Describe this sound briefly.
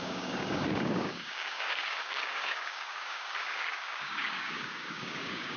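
Passing road traffic at speed: vehicles swell past and fade away.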